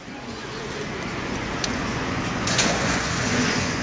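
Outdoor background noise fading in: a steady low hum with faint distant voices mixed in.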